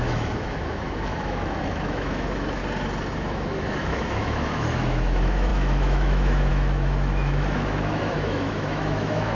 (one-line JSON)
{"title": "rue pietonne saint ferreol marseille", "description": "enregistré sur nagra ares bb le 07 fevrier 2010", "latitude": "43.30", "longitude": "5.38", "altitude": "20", "timezone": "Europe/Berlin"}